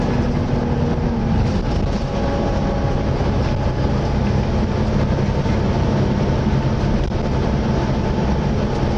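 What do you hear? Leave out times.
Volvo B7TL double-decker bus on the move, heard from the upper deck: its diesel engine and driveline run with several pitched whines that slide up and down as the speed changes, over a loud, steady whoosh from the engine cooling fan, the "mad hoover" sound.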